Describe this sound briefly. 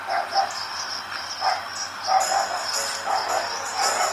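Crickets chirping in a steady high pulsing trill.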